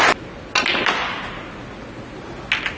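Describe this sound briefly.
A few sharp clicks of snooker balls.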